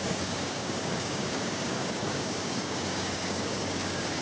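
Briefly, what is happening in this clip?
Wind buffeting the microphone and the rush of sea water around a boat moving through choppy waves, steady throughout.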